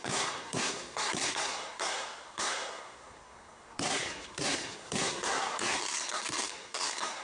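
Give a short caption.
Fireworks going off overhead: a quick, irregular run of sharp bangs, each trailing away in an echo.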